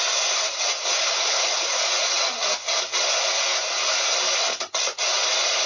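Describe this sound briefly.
Spirit box sweeping through radio stations.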